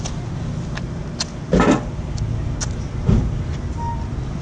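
Rustling and crinkling of a vinyl decal sheet and its paper backing being handled, loudest about two seconds in and again briefly near three and a half seconds, over a steady low rumble.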